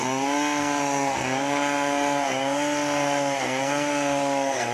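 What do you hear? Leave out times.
Large two-stroke chainsaw (New West 070 with a STIHL bar) running at full throttle under load, ripping a log lengthwise along the grain.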